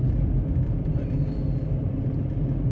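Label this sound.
van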